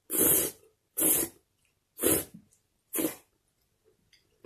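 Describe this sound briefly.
Soupless instant oil noodles (abura soba) being slurped from chopsticks.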